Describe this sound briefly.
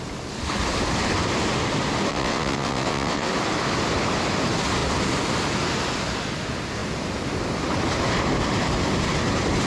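Surf breaking on the shore.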